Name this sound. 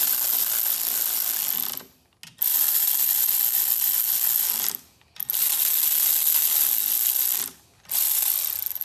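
power ratchet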